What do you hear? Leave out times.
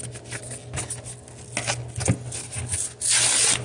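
Pokémon trading cards being flipped through by hand.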